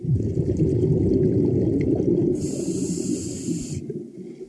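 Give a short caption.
A diver breathing underwater through a scuba regulator.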